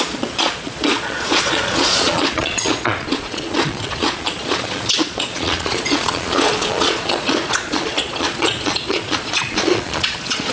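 Close-miked eating sounds: chewing with many short, irregular clicks and taps.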